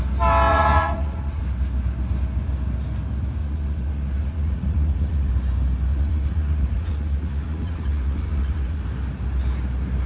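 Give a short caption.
Canadian National freight train passing.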